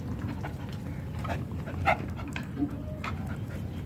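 A handful of short, sharp animal calls, the loudest about two seconds in, from the farmyard animals.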